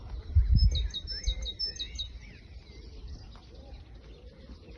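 Birds singing in the dawn chorus. A quick run of about eight short, high notes comes between a half and two and a half seconds in, with softer chirps scattered around it and a brief low rumble at the start of the run.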